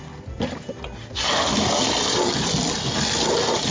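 A spray of water hitting a plastic Cozy Coupe ride-on toy car, starting suddenly about a second in and going on as a loud, steady hiss and splatter. Before it, faint rubbing of a scrub brush on the plastic.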